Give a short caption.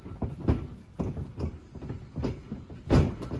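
Boxing sparring: irregular thuds and slaps of gloved punches and of feet on the ring floor, some much louder than others.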